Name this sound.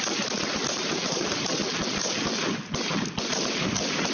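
machine gun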